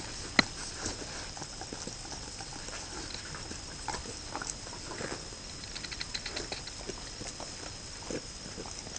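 Two Pembroke Welsh corgis licking and chewing herring roe from a person's hands: faint wet smacking and small clicks, with one sharper click about half a second in.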